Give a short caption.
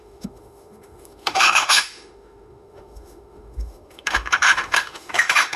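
Hard plastic clicking and clattering from a 3D-printed foam-dart shotgun blaster and its shells being handled, in four short bursts of several clicks each.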